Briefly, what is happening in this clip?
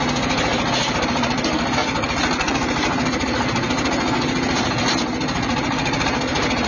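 Mini wheel loader's engine running steadily with a rapid knocking beat as the loader drives along.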